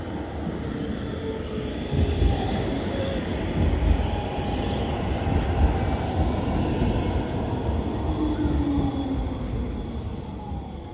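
A tram passing close by: a rumble of wheels on rails that swells and then fades, with whining tones that slide down in pitch as it goes past.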